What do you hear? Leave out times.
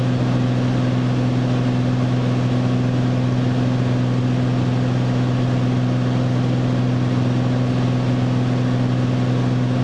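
Single-engine propeller airplane's engine and propeller heard from inside the cockpit: a steady, low drone with a strong hum and its overtone, holding constant power.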